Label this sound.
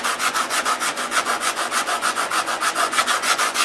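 sandpaper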